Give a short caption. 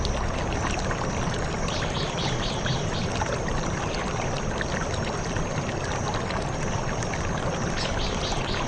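Steady rush of flowing water, splashing and trickling.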